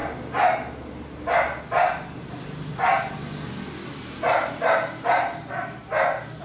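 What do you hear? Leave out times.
Golden retriever puppy barking over and over, in quick runs of several barks with short pauses between the runs.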